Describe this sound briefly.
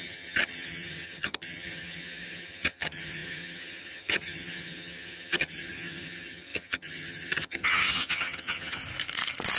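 Kinetic sand being cut with a knife.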